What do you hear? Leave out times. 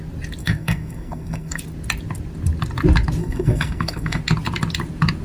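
Small spoon clicking and scraping in a jar of burger sauce as the sauce is dolloped onto toasted burger buns.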